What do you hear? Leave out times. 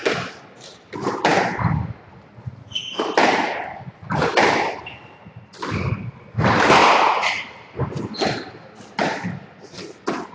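Squash rally.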